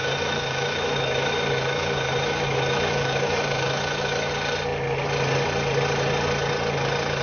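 Scroll saw running, its blade slowly resawing a thick poplar spoon blank stood on end: a steady cutting noise over the motor's hum, easing briefly about four and a half seconds in.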